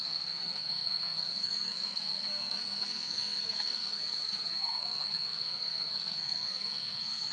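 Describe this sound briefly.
A steady high-pitched drone of forest insects.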